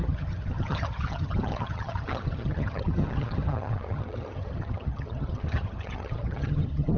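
Wind buffeting the microphone in a gusty low rumble over the rush of a river, with a few short splashes as a brown trout is handled in the water and let go.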